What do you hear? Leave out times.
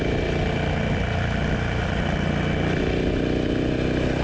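KTM 1290 Super Adventure S's V-twin engine through a Remus 8 exhaust while riding on the road.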